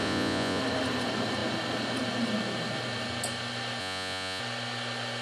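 5 hp three-phase jointer motor and cutterhead spinning down under a variable frequency drive's 10-to-12-second deceleration ramp, its whine falling in pitch and fading out about three seconds in. A steady hum remains, with a single click about three and a half seconds in.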